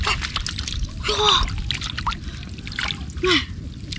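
Muddy water splashing and sloshing as a fish is grabbed by hand in a shallow ditch, a run of short sharp splashes over a steady low rumble. Two brief voice sounds come about one and a half seconds in and again near three and a half seconds.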